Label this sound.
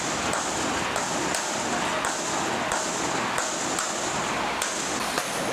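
gate knocking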